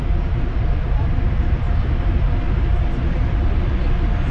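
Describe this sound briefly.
Steady engine and air noise of a small private plane in flight, heard inside the cabin.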